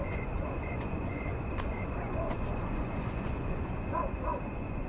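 Night-time outdoor ambience of insects: a steady high drone with short repeated cricket chirps, a few brief lower chirps near the middle and end, and occasional faint clicks.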